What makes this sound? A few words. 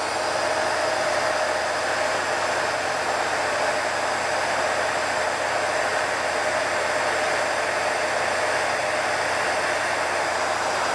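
heat gun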